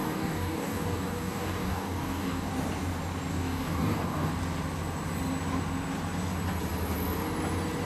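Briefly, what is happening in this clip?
Heavy diesel engine of construction machinery running steadily.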